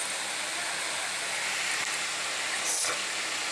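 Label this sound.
background noise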